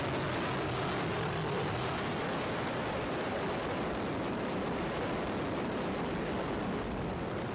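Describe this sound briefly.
Solid-fuel rocket motor of a Pukguksong submarine-launched ballistic missile burning as the missile climbs.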